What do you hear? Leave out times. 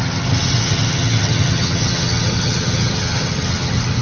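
Farmall 1066 tractor's diesel engine running steadily under mowing load, a constant low hum.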